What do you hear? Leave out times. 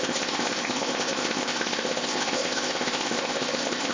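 Stationary engine driving a small wood sawmill, running steadily with a fast knocking beat.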